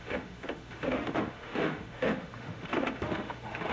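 Mechanical clatter of several teaching machines being worked by students: irregular clicks and knocks, about three a second.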